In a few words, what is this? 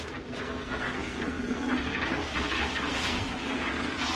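concrete mixer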